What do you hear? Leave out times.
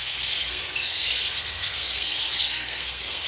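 Budgerigars chirping and chattering in a steady, unbroken stream of short high chirps and clicks.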